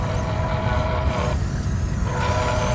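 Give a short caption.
Small electric motor and gear drive of a 1/12-scale RC rock crawler whining at a steady pitch over a low rumble.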